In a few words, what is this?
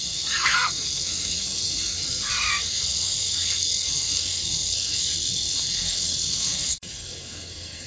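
jay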